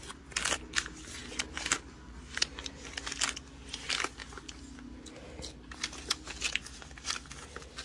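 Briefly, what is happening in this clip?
Small zip-top plastic bags of beads crinkling and rustling as they are handled and sorted, in a series of short, soft crackles.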